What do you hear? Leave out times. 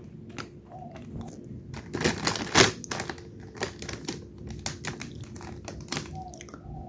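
Clear plastic bread bag crinkling and rustling as bread slices are handled on it. There are scattered crackles.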